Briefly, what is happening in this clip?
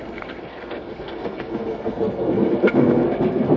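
Rain falling steadily.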